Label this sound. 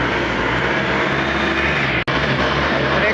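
factory machinery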